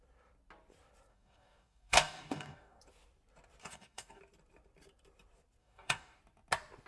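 JM3 oil filter wrench clicking as it slips on a spin-on oil filter tightened one and a half turns, failing to bite. There are about six sharp clicks spaced irregularly, the loudest about two seconds in.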